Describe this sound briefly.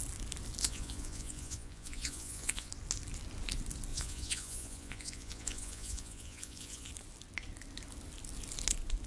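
Oil massage sound: oiled hands rubbing and pressing, making wet, sticky squishing with many scattered small crackles and clicks.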